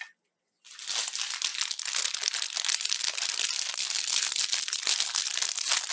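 Clear plastic wrapping crinkling steadily as hands handle a wrapped package and pull at the wrap. A brief tap comes just before the crinkling starts.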